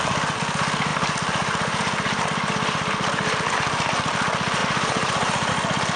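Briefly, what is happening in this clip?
Small petrol engine of a concrete power trowel running steadily at constant speed.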